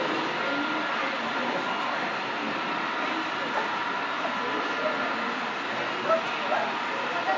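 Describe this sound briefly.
Indistinct background chatter of many people talking in an indoor hall, over a steady hum.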